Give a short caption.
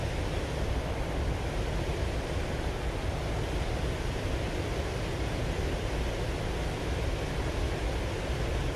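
Steady rush of river water pouring over a low weir and churning in the rapids below.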